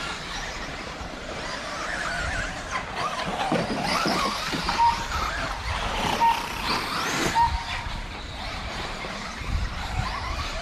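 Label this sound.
RC car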